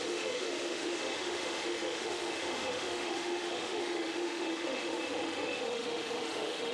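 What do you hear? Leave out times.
O-gauge model trains running on three-rail track: a steady rumble of electric motors and wheels on the rails.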